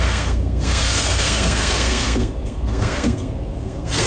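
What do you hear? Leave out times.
Heavy breathing during pull-ups from the top of a door.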